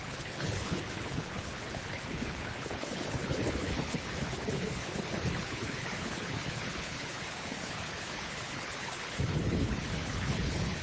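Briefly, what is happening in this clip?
Steady heavy rain with rolling thunder.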